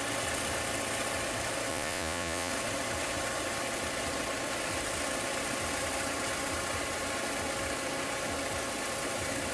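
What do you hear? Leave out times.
A Shibaura SD 2200 tractor's engine runs steadily at an even speed. It is working under load, driving a ditching attachment that cuts a water channel through a flooded rice paddy.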